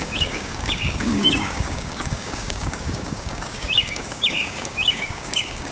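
Running shoes slapping on asphalt as runners pass. A bird gives short, downward-slurred chirps about half a second apart, three early on and four more from about three and a half seconds in, the loudest sounds here.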